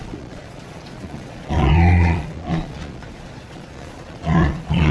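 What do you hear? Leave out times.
Young pigs grunting as they feed at a trough. The grunts come short and in quick runs.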